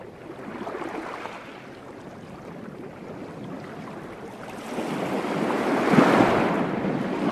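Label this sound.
sea waves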